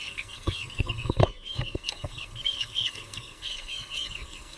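Young chicks peeping: a continuous stream of short, high, falling peeps. A few knocks come about a second in.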